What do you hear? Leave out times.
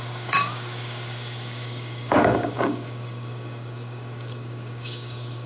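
Glass clinking at a large glass pitcher while a drink is mixed.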